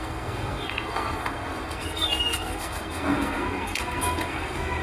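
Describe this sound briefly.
A cleaver scraping and rubbing over a whole pomfret as it is scaled and cleaned, a steady rasping broken by a few sharp knocks of the blade.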